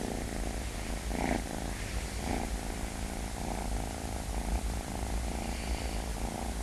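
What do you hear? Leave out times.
Tabby kitten purring steadily, close by, with a few brief rustles as a hand rubs its belly.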